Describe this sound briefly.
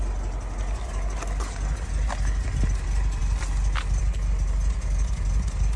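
1973 Citroën DSuper 5 engine idling with a steady low rumble while its hydropneumatic suspension is raised to the high position.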